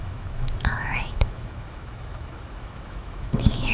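A woman's soft, close whispering and breathy voice sounds in a few short bursts, with a single click in between.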